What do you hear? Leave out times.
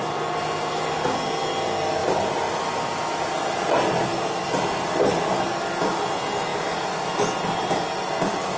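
IROVA K6S robot vacuum cleaner running: a steady motor and fan hum, with scattered clicks and ticks as it runs over paper bits and staples.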